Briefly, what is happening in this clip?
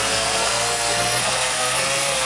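Chainsaw running while carving wood.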